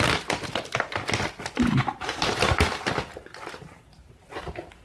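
Foil-laminate freeze-dried meal pouch crinkling and crackling as it is pulled open by hand, with many sharp clicks as the press-seal strip comes apart. The sound is busiest for the first three seconds and then fades to a few soft rustles.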